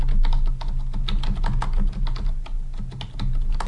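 Typing on a computer keyboard: a quick, continuous run of key clicks over a steady low hum.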